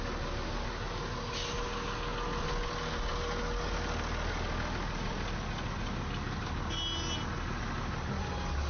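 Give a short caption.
Renault farm tractor's diesel engine running steadily, with a steady whine that comes and goes and a few sharp clicks and knocks.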